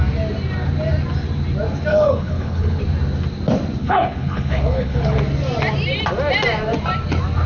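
Scattered voices of youth baseball players and spectators. About four seconds in there is one sharp knock as the batter swings at the pitch, followed at once by a short shout.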